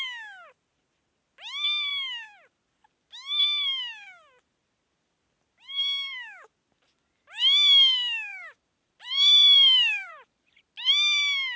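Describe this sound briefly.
Newborn kitten meowing repeatedly.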